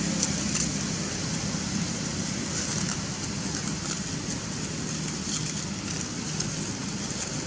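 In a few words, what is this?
ambient noise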